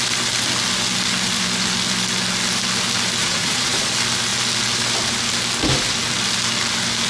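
Barbecue-sauced chicken and onions sizzling steadily in a hot cast iron skillet, with a steady low hum underneath. A single sharp knock about five and a half seconds in.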